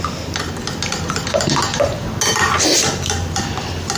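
A steel spoon stirring a thick curd-and-coconut mixture in a glass bowl: soft wet scraping with scattered light clinks of the spoon against the glass, a few louder ones between about one and a half and three seconds in.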